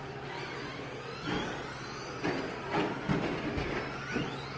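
Several stock Traxxas Slash electric RC trucks racing, their motors whining and sliding up and down in pitch as they speed up and slow down, with a handful of sharp knocks in the middle.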